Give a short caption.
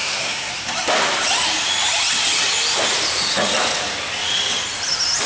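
Traxxas Slash short-course RC truck driving on a dirt track, its motor whining high and rising and falling with the throttle.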